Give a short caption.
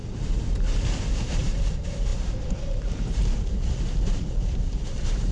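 Hurricane-force wind and rain buffeting a car, heard from inside the cabin as a heavy, gusting rumble.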